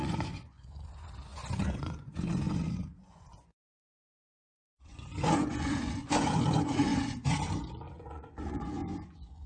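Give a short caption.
Lion roaring.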